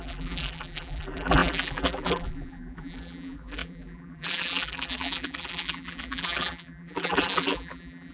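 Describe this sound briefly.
A baby toy's box and wrapping being opened and handled: irregular crinkling and rustling, with sharp knocks here and there.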